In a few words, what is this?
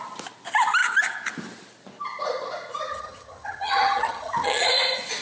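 laughter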